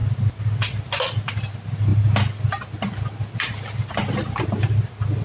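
Handling noise of a CRT television's circuit board being turned over and worked on a wooden bench: a run of sharp clicks and knocks over a steady low hum.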